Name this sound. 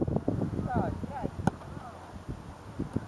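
shouting voices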